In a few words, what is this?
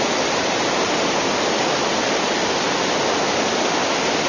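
stream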